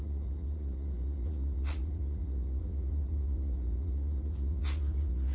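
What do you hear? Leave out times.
A steady low hum with about ten scattered light ticks.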